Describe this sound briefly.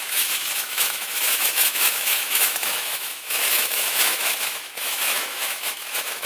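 Tissue paper crinkling and rustling as it is pulled away from a wrapped handbag by hand, a continuous dense crackle.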